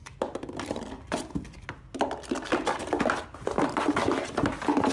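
Cat's claws scratching and scraping the cardboard of a box as it paws and rolls around inside it: a dense run of quick scratches and knocks, heaviest in the second half.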